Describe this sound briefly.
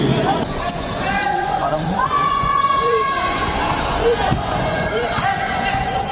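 Basketball game noise in an indoor arena: the ball bouncing on the hardwood court and sneakers squeaking in short chirps as players cut, over steady voices and shouts from the crowd.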